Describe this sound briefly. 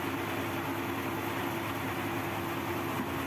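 Homemade diesel-driven band sawmill running steadily while sawing a teak log being pushed through the blade by hand.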